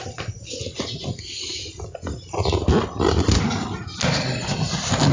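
Handling noise: faint rustling with scattered light clicks and knocks, and two sharper knocks in the second half.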